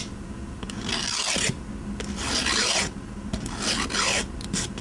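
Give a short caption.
Fingernails scratching and tracing the printed paper wrapper of a bar of soap, close to the microphone.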